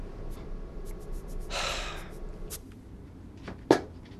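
A person's breath, a sharp exhale or sigh about two seconds in, amid soft clicks and small handling taps, with one sharper click near the end.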